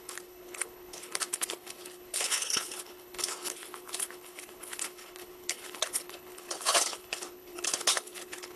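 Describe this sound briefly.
Scattered clicks, taps and clanks of hand work on sheet metal and steel tubing.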